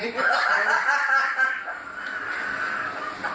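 A man's pained, high, wavering vocal whine lasting about two seconds, from the burn of a raw Carolina Reaper chilli.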